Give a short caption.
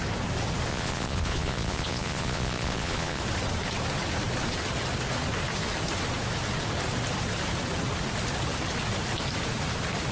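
Steady rain, an even hiss with a few sharper drop ticks scattered through it.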